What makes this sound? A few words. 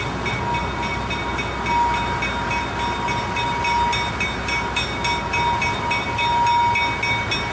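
steam locomotive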